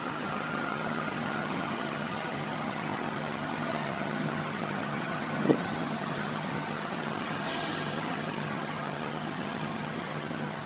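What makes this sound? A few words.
diesel locomotive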